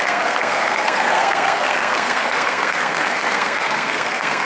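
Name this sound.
applause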